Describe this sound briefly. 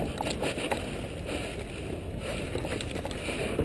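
Running footsteps on packed dirt, with the clatter of tactical gear, heard from a head-mounted camera.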